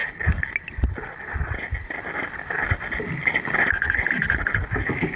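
Muffled underwater sound from a camera held below the surface: water sloshing and rushing, with irregular low knocks throughout.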